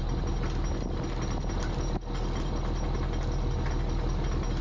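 Fishing trawler's engine running steadily, a loud, even engine noise with a brief dip in level about two seconds in.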